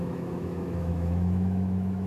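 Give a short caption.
Rice combine harvester's diesel engine running steadily under load while it cuts and threshes rice.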